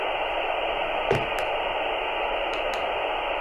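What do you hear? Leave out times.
Steady static hiss from a Retevis RT85 handheld radio's speaker, its squelch held open by the monitor button, with a few light clicks as frequency keys are pressed.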